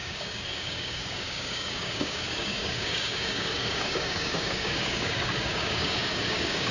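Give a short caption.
Narrow-gauge steam train passing and drawing away.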